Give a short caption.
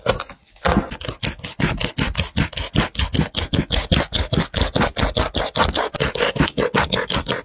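Shoelaces being pulled and rubbed through a sneaker's eyelets in irregular strokes with short pauses.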